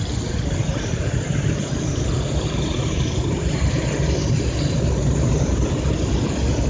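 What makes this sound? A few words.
vehicle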